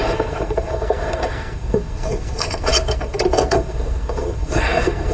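Metal lawnmower blade being handled and fitted onto the mower's spindle by hand, with scraping and rubbing against the deck and scattered light metal clicks as the blade bolt is started on its thread.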